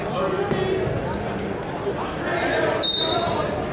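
Gym crowd talking and shouting, with a couple of soft thuds, then one short, sharp referee's whistle blast about three seconds in.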